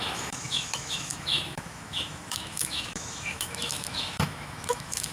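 Scattered light clicks and taps as rubber tube bands are handled and fitted onto a metal slingshot frame, with small birds chirping faintly in the background.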